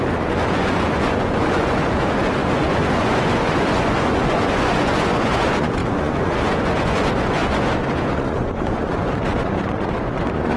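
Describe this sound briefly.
Wind rushing over the microphone of a Bajaj Pulsar 180 motorcycle riding at speed, mixed with its single-cylinder engine running steadily underneath; loud and continuous.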